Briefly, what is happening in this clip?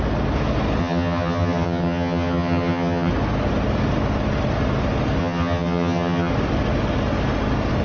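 John Deere riding lawn tractor's engine running steadily at a constant speed while mowing, with the cutting deck and grass collector running.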